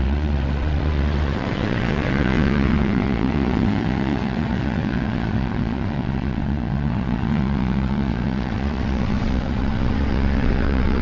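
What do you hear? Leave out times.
Heavy diesel trucks running hard on a steep wet hill road.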